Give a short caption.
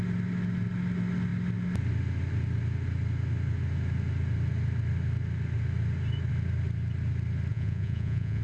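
Light aircraft engine and propeller droning steadily, heard inside the cabin of a Just Aircraft Highlander.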